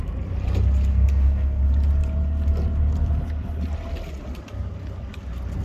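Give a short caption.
A motorboat's outboard engine runs with a low drone.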